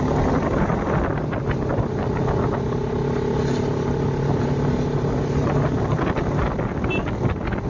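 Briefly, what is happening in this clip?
Motorcycle engine running on the move, its pitch slowly rising and falling with the throttle.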